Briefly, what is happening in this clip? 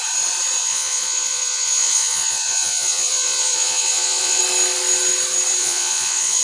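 Small RC helicopter hovering low, its motor and rotor giving a steady high whine.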